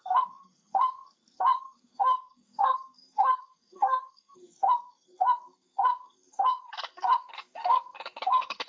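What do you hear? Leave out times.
White-breasted waterhen calling.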